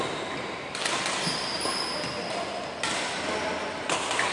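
Badminton rackets striking shuttlecocks: four sharp hits at irregular intervals, ringing in a large hall.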